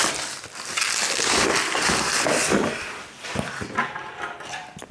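Plastic mailer bag and bubble wrap crinkling and rustling as they are pulled off a cardboard box, dying down after about three seconds, followed by a few light knocks.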